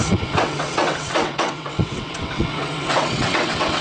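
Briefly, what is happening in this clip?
Wood lathe running with a steady low hum while a hand chisel cuts a spinning wooden chair leg, giving irregular scraping strokes over a rushing noise.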